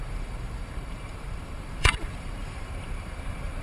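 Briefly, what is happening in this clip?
Water and wind noise beside a kayak while a hooked smallmouth bass is lifted from the water by hand.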